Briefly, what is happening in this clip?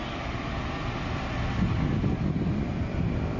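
Scania coach's diesel engine running as the coach drives slowly and pulls in to park.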